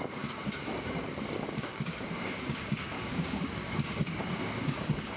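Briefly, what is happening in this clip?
Empty biomass hopper wagons of a freight train rolling past, their wheels clattering rhythmically over the rail joints. A thin, steady high-pitched tone runs under the clatter.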